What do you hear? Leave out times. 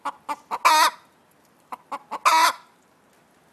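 Clucking bird calls, typical of a hen.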